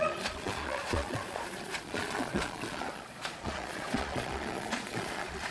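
Water splashing and sloshing from swimming in a natural creek-fed pool, with irregular small splashes.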